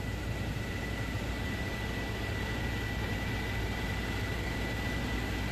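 Tractor engine running steadily, heard from inside the cab, with a thin, constant high-pitched whine over the low drone.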